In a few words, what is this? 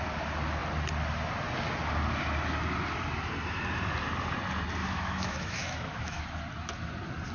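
background rumble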